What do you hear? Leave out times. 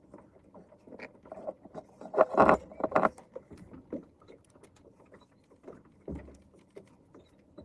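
Scattered clicks, taps and small rattles of metal parts being handled while a fuel-tank sending unit's float arm is measured, screwed and fitted.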